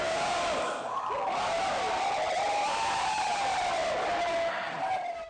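A high school football team yelling together in a huddle, a loud group shout that lasts about five seconds and dies away at the end.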